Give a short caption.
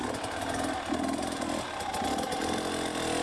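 Enduro dirt bike engine revving up and down in repeated throttle blips as it picks its way over logs and a pile of tires.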